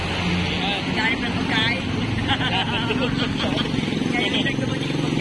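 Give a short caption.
Road traffic running steadily, with the low hum of car and motorcycle engines, and people's voices over it.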